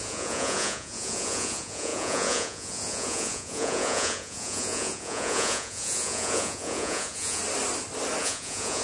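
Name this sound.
carpet rake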